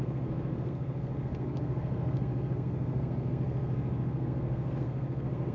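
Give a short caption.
Semi truck's diesel engine droning steadily at highway cruise, with road and tyre rumble, heard from inside the cab.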